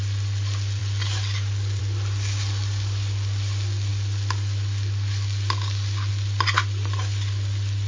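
Coarse ivy gourd chutney sizzling as it fries in a kadai, while a metal spoon stirs and scrapes against the pan, with a few sharp clicks and a quick cluster of them about six and a half seconds in. A steady low hum runs underneath.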